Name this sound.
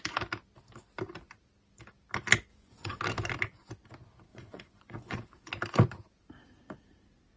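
paint tins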